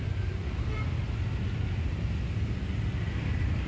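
Steady rumble of city road traffic, cars running past without a break.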